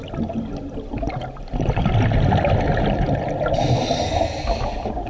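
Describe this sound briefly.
Scuba regulator breathing heard underwater.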